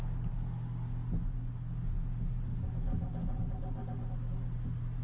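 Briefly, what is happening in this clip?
A steady low mechanical hum with a rumble underneath, with a few light clicks from handling small laptop parts.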